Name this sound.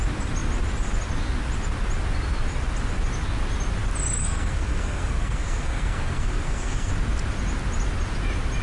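birds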